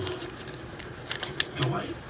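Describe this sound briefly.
Foil booster-pack wrappers crinkling in irregular bursts as a stack of packs is handled and shuffled by hand.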